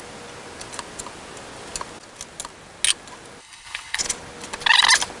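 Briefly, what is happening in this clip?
Intermittent handling noise: a plastic camera mount clicking and sliding on a foam airframe, with several short scratching strokes of a hand tool on the foam.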